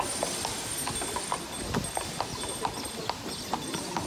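Carriage horse's hooves clip-clopping on stone paving at a walk, a steady run of sharp clops about four a second.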